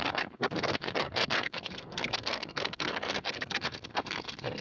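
Handling noise from a handheld phone: rapid, irregular scraping and rustling close to its microphone inside a moving truck's cab.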